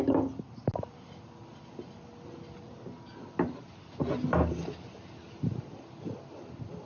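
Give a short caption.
Wooden workpieces being knocked and handled: a few loud, separate knocks and short clatters with pauses between them.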